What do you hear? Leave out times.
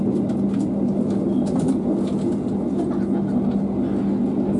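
Passenger train running slowly through a station, heard from inside the coach: a steady rumble with a constant hum and scattered clicks and clunks from the wheels on the track.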